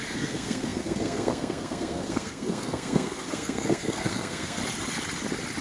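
Wind buffeting the microphone over small waves washing onto the shore, with irregular splashing as horses wade through the shallow water.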